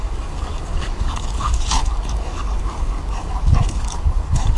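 A dog making a few short vocal sounds about one and a half to two seconds in, over a steady low rumble on the microphone.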